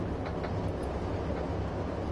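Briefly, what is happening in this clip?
Inside a highway coach: steady diesel engine drone and road noise as the bus drives, with scattered light clicks in the cabin.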